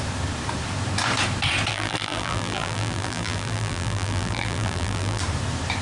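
Typing on a computer keyboard: a quick run of keystrokes about half a second in, then a few scattered single clicks.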